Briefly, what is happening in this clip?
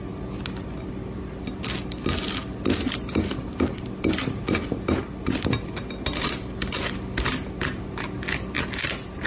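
A metal fork mashing and spreading avocado on toast.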